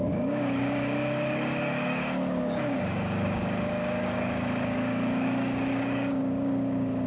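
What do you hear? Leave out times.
Car engine heard from inside the cabin, pulling under throttle.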